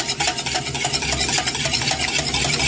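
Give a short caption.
Wire whisk beating egg yolks with oil and melted butter in a mixing bowl: a quick, even run of clicks as the wires strike the bowl.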